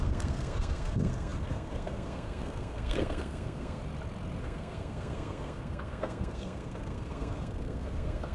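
Outdoor ambience: a steady low rumble with a few faint clicks, and one sharper click about three seconds in.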